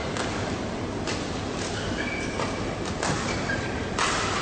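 Badminton rally: rackets striking the shuttlecock about six times, half a second to a second apart, the loudest hit a little after four seconds in, with short shoe squeaks on the court floor over the steady background noise of the hall.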